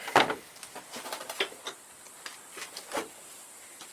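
Handling noise at the car's open bonnet: one sharp knock about half a second in, then a run of light clicks and taps that die away after about three seconds.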